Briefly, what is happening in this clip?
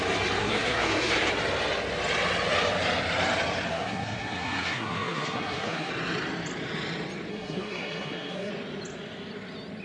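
Airbus H145 medical helicopter flying overhead.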